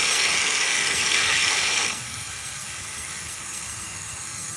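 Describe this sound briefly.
Automated air carbon arc gouging tractor cutting steel: a loud, steady hiss and crackle of the carbon arc and its compressed-air jet.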